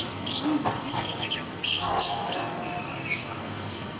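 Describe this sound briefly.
Small birds chirping.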